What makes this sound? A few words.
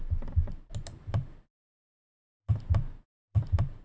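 computer mouse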